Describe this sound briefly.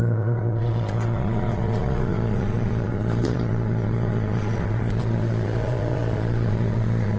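Microwave oven keypad beeping as buttons are pressed.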